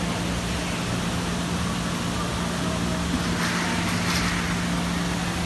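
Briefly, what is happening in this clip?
Steady low mechanical hum over an even wash of outdoor traffic noise.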